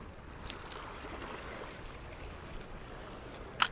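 Small waves washing and lapping against jetty rocks, with one sharp click near the end.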